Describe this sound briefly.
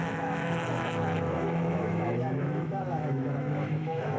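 Several folkrace cars' engines racing at once, each repeatedly revving up and dropping back as they shift gears, overlapping with one another.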